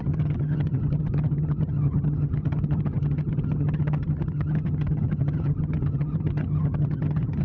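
A car driving along a road with a steady low rumble, and wind rushing over the microphone of a camera mounted on the outside of the car.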